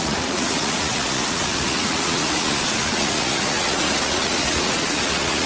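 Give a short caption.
Flash-flood torrent rushing through a street: a steady, loud rush of water.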